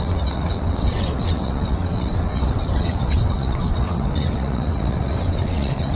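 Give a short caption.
Outdoor park ambience: a steady low rumble with faint, rapidly repeated high chirps held at one pitch.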